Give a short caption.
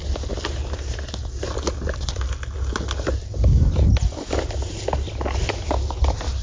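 Crinkling of a polythene nursery bag and crunching of soil as a moringa sapling is set into a planting pit and soil is pressed around it, a run of small irregular clicks and rustles.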